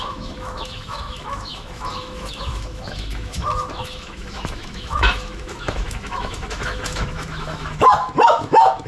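Several domestic dogs make short scattered yips and whines, with a single sharp bark about halfway through. Near the end a dog barks repeatedly, about two to three loud barks a second.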